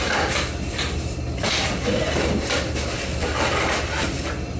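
Paper and a cardboard shoe box being handled: scattered rustles and soft knocks, over a low steady hum.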